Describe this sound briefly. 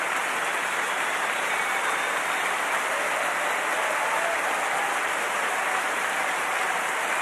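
A large audience applauding steadily.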